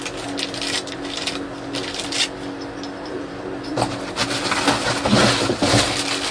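Plastic packaging crinkling and rustling as a new electric fan's wrapped parts are handled, light crackles at first and louder rustling in the second half, with a sharp knock about six seconds in. A low steady hum runs underneath.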